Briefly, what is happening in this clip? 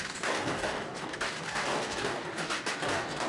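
A beehive rack of bottle rockets fires at close range in rapid crackling bangs and hisses.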